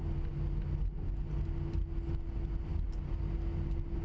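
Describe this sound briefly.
Cabin noise inside an Airbus A320-200 at a window seat: a steady low rumble of the engines and airframe.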